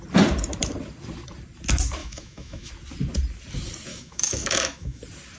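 Small clicks, taps and scrapes of a tool prying at the battery inside an opened Oral-B iO electric toothbrush handle. The sharpest click comes about one and a half seconds in.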